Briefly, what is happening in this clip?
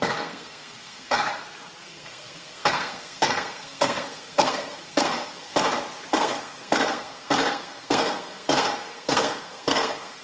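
Something metal struck over and over, each stroke ringing briefly with a clear pitch before dying away. A few scattered strokes come first.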